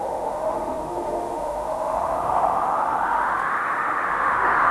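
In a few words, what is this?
noise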